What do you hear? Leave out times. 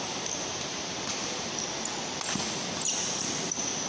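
Badminton rally: several sharp racket strikes on the shuttlecock.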